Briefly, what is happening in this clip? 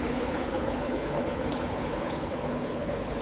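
LNER Class 91 electric locomotive hauling an InterCity 225 rake of Mk4 coaches slowly past, its steady hum fading as the coaches follow.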